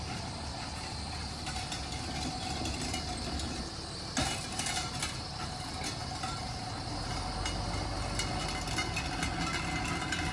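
Pickup truck's engine running as it slowly tows a fifth-wheel camper trailer past, a steady drone. There is one sudden sharp noise about four seconds in.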